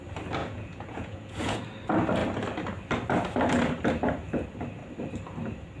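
Close eating and table-handling sounds: chewing of soft steamed breadfruit with small clicks and knocks from a plastic cup and plate. They cluster from about two to four and a half seconds in, then die down to quiet sipping from the cup.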